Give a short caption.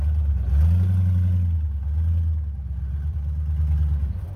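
Dodge Ramcharger's engine revving in repeated surges as the truck crawls over boulders, low and uneven.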